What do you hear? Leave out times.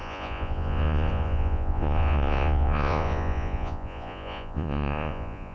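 Close, muffled breathing of a rider in a helmet, over a faint steady low rumble.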